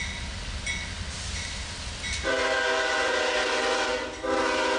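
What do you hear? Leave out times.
CSX freight train's locomotive air horn sounding the grade-crossing signal, a chord of several tones in two long blasts, a short one and a final long one, over the low rumble of the approaching diesel locomotive. After the horn stops the train rolls past, the freight cars' wheels clicking over the rail joints.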